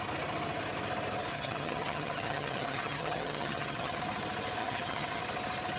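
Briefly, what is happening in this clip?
Homemade engine-driven circular sawmill ripping a large log lengthwise into boards: the engine runs under load while the circular blade cuts steadily through the wood, with a steady whine over the sawing noise.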